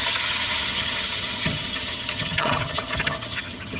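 Freshly cooked shrimp sizzling in a skillet as they are scraped and slid out onto a paper plate. The hiss slowly fades, with a few light clicks and one louder scrape of a utensil against the pan about two-thirds of the way through.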